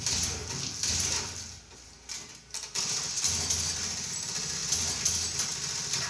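Bass-heavy action-movie soundtrack: a deep low rumble that swells and eases every second or so under a dense noisy hiss, dipping briefly about two seconds in.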